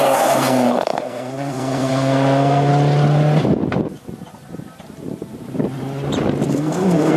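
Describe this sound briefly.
Ford Focus WRC rally car's turbocharged four-cylinder engine at full throttle, rising in pitch through each gear and dropping at every upshift, several times over, as the car charges past.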